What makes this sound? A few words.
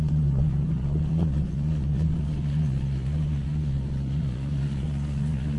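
car engine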